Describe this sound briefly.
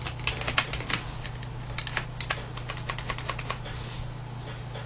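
Typing on a computer keyboard: irregular runs of quick keystrokes, over a steady low hum.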